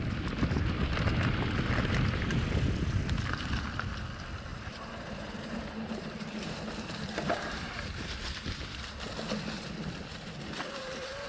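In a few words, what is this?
e-bike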